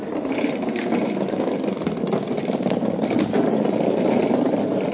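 Casters of a wheeled flight case rolling over a hard floor as it is pushed along, a steady rumble with faint clicks and knocks from the case.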